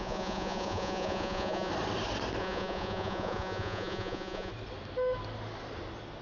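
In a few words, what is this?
traffic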